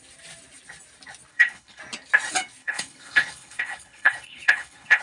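Metal spatula stirring thick tamarind pickle in a wok, scraping and knocking against the pan about twice a second. The stirring starts about one and a half seconds in.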